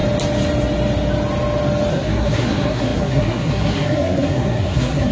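Supermarket ambience: a steady rumble and hiss with a constant hum underneath, and a faint click about half a second in.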